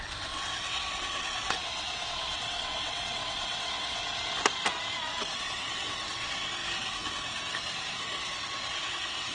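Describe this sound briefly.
Small electric motor and plastic gears of a toy engine-shed playset's turntable whirring steadily as it spins a die-cast engine around.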